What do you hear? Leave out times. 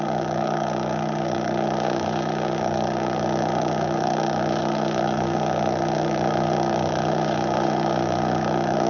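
JBL Charge 4 portable Bluetooth speaker playing a bass test track loud, its passive radiator pumping.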